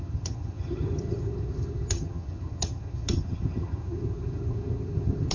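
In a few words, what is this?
electric motor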